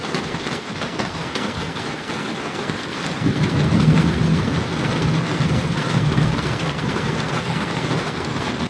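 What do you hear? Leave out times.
Steady rain of a thunderstorm.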